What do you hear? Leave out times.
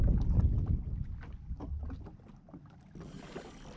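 Sea water lapping and slapping against the hull of a drifting jet ski, with wind buffeting the microphone.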